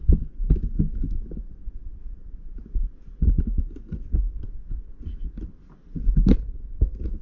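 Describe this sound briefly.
Computer cables and plugs being handled and pushed into the back of a desktop PC and a wall socket: scattered clicks, rattles and knocks.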